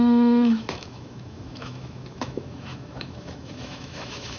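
A short, steady closed-mouth 'mmm' hum, held for under a second as she bites into a sandwich. Then quiet chewing with faint scattered clicks and smacks of the mouth.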